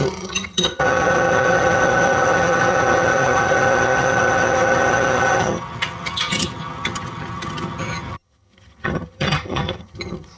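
A cold saw finishes cutting through steel rod, and then a metal lathe runs with a steady whine of several fixed pitches that stops about five and a half seconds in. Light clicks and knocks of metal parts being handled follow.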